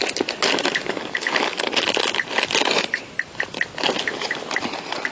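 Clear plastic bag crinkling and rustling as it is handled and opened, with a run of irregular crackles and clicks, while small toy accessories are taken out of it.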